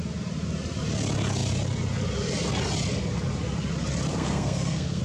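A steady low engine drone, with soft rushing swishes laid over it about a second in and again near four seconds.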